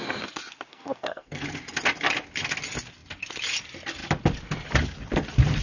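Irregular clattering and jingling handling noise, made of many quick clicks and rattles, with brief voice sounds mixed in.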